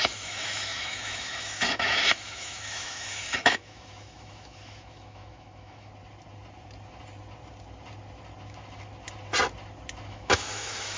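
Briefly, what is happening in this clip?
Oxy-fuel gas torch flame hissing steadily as it heats a seized truck wheel nut, with several sharp snaps along the way.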